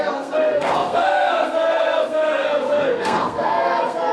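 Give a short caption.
A crowd of men chanting a mourning lament (noha) together in loud, sustained, wavering notes.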